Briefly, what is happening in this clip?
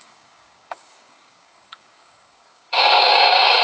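Two-way radio transmissions heard through a scanner.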